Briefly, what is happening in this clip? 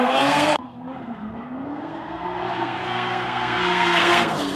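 Drift cars sliding past one after another, engines held high in the revs with brief dips, over a hiss of screeching, sliding tyres. There are three separate passes, each swelling as the car nears.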